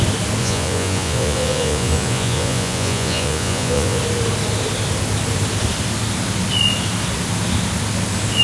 Spring morning atmosphere
When I got up relatively early last Sunday, I took the chance to record the morning soundscape as well....
spring, mood, birds, bird, morning, nature, calm, field-recording, peaceful